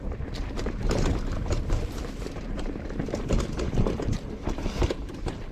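Mountain bike rolling over a rough, rocky trail: tyres and bike clattering in an irregular run of knocks and rattles, over a steady low rumble.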